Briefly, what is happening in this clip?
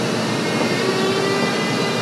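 Siemens Taurus EU44 'Husarz' electric locomotive pulling away slowly with its train, its traction equipment giving a whine of several tones that slowly rise in pitch as it gathers speed.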